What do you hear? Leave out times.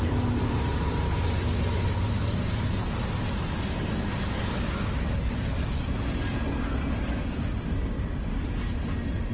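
Diesel-hauled freight train passing close at speed.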